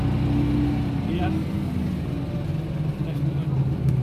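Leyland National Mark 1 bus's diesel engine running, a steady low drone heard from inside the saloon.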